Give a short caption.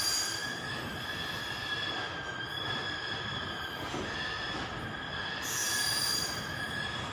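Steel wheels of a moving passenger train squealing on the rails: a steady high-pitched squeal over the low rumble of the coaches.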